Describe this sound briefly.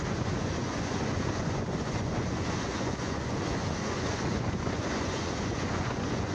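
Steady, loud rush of wind buffeting the microphone held at the window of a moving passenger train, mixed with the train's running noise.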